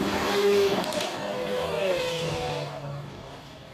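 A car engine passing at speed: a steady, loud tone whose pitch drops about two seconds in, then fades away.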